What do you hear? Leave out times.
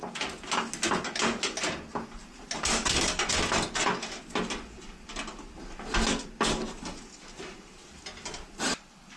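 Sheet metal of a homemade smoker box and foil being handled, a string of clicks and knocks.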